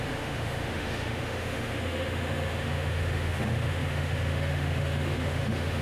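Toyota Fortuner's petrol engine idling steadily, a low hum that grows a little stronger about two seconds in.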